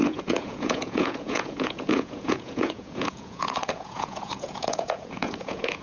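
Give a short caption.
Dry clay chunks being bitten and chewed: a dense, irregular run of sharp crunches and gritty crackles.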